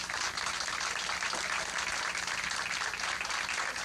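Audience applauding with dense, steady clapping, and some laughter at the start.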